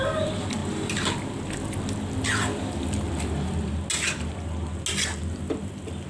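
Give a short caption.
Spatula stirring banana heart in simmering coconut milk in a wok, with several sharp scrapes and knocks against the pan. Chickens cluck in the background.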